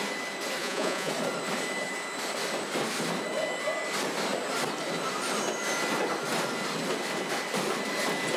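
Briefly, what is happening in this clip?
Car body-shop production line: ABB industrial robot arms moving and welding steel car body shells, a steady mechanical noise with faint thin whines.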